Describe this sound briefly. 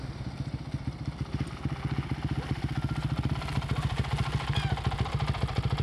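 2006 Honda CRF450R's single-cylinder four-stroke engine revving up and down repeatedly as the dirt bike is ridden.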